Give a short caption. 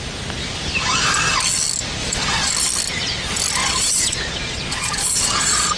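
Feeder rod's spinning reel being cranked in about five short bursts as a hooked, fighting fish is wound in, with birds chirping.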